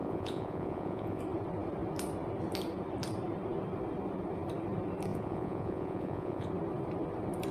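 Chocolate sauce squeezed from a squeeze bottle onto a peeled banana: a few short squelching clicks, clustered about two to three seconds in, over a steady background hiss.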